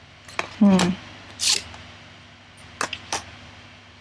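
Oracle cards being drawn from the deck and laid onto the table: a brief papery swish near the middle and two light taps just after three seconds in. A short voiced murmur comes about a second in.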